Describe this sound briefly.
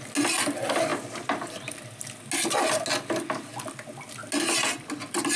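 Sliced potatoes frying in oil in an aluminium pressure cooker, a faint sizzle and crackle as tamarind water goes into the hot pan.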